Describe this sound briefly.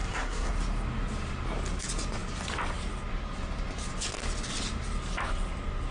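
Pages of a thick softcover book being turned by hand: irregular paper rustles and crisp page flicks.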